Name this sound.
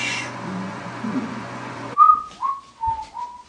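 whistling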